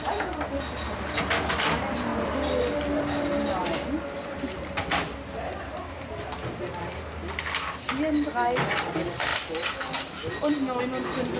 Gleimviertel, Berlin, Deutschland - Berlin. Schlecker-Filiale Schönhauser Allee – Räumungsverkauf
Standort: In der Filiale.
Kurzbeschreibung: Verkäuferinnen, Kassen, Schnäppchenjäger.
Field Recording für die Publikation von Gerhard Paul, Ralph Schock (Hg.) (2013): Sound des Jahrhunderts. Geräusche, Töne, Stimmen - 1889 bis heute (Buch, DVD). Bonn: Bundeszentrale für politische Bildung. ISBN: 978-3-8389-7096-7